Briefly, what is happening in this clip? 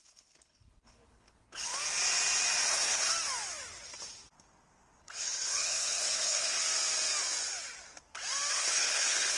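Echo DCS-2500T battery top-handle chainsaw cutting branches in four bursts.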